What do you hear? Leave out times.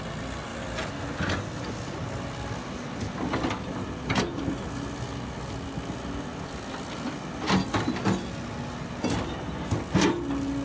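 Caterpillar E120B hydraulic excavator's diesel engine running steadily while it digs, with irregular sharp clanks and knocks from the bucket and arm.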